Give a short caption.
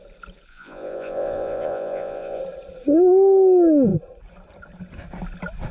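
Muffled underwater sound picked up by a submerged camera in shallow sea water.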